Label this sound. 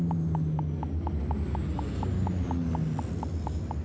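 aircraft engine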